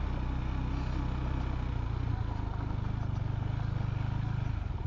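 KTM Duke 390's single-cylinder four-stroke engine running steadily at low revs while the bike rolls slowly on a dirt track. Near the end it drops to a slow idle, each firing pulse distinct.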